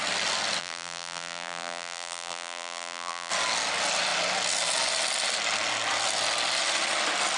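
Several demolition derby cars' engines running and revving together, heard as one steady loud wash of engine noise.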